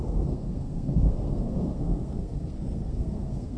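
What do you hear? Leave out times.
Thunder rolling in a thunderstorm.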